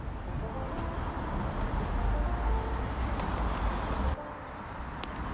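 Street traffic noise: a steady hiss of passing road traffic with a low rumble that swells in the middle and cuts off suddenly about four seconds in, then carries on more quietly.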